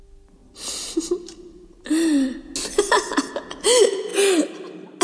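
Short, broken bursts of a person laughing and chuckling, starting about a second in.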